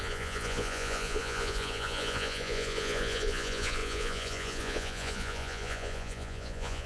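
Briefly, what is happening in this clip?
Rainwater trickling steadily along a shallow earth swale channel.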